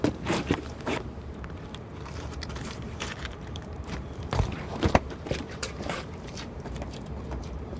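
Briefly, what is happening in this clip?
Footsteps and rustling clothes of two people getting up and walking down stone steps: irregular scuffs, taps and crackles.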